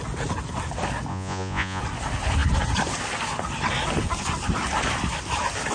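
XL American Bully puppies play-fighting on grass, scuffling, with a dull thump about two and a half seconds in and a short rising whine near the end.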